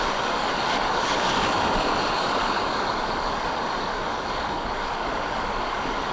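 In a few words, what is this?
river rapids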